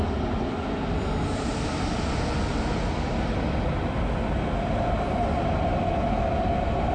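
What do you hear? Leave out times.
Electric passenger trains running through a station hall.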